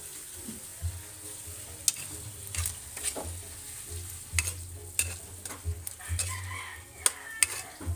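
Chopped pork frying and sizzling in a wok, with a metal ladle scraping and knocking against the pan many times as it is stirred.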